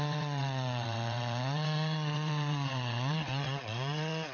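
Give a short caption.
Large Husqvarna two-stroke chainsaw running at high revs in a tree-felling cut.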